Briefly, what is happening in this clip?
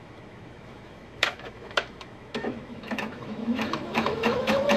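Domestic electric sewing machine stitching through layered dress and bra fabric. A few clicks come first.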